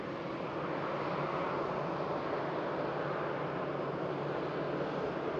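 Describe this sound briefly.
Jet airliner engines running.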